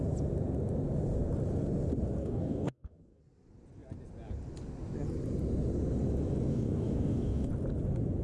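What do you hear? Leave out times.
Boat's outboard motor running steadily at low speed, holding the boat against the river current.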